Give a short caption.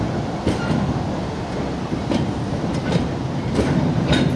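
A stone train's bogie aggregate hopper wagons rolling slowly past. The wheels click and knock again and again over rail joints above a steady rumble.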